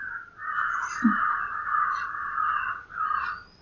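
Pen stylus scratching across a tablet screen while a resistor symbol is drawn: a steady, scratchy hiss lasting about three seconds, broken twice briefly.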